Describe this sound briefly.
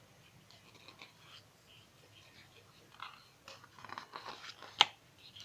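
Pages of a hardcover artbook being turned by hand: faint paper rustles.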